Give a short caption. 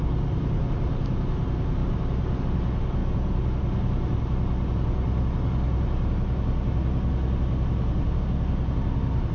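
Semi truck's diesel engine and road noise, heard inside the cab while cruising at highway speed. It is steady.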